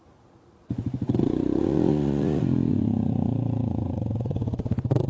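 A four-wheeler's (ATV's) engine revving, starting abruptly about half a second in, its pitch climbing and then easing back down, before cutting off abruptly.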